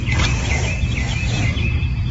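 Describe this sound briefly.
Outdoor ambience: birds chirping and trilling over a steady low rumble, with a high, pulsing insect buzz.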